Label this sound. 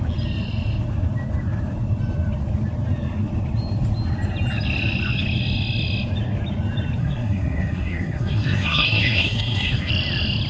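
songbird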